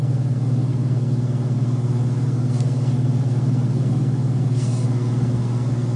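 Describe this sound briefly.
A steady low hum, even throughout, with a few faint short clicks and taps while nail polish is brushed on and the bottle is handled.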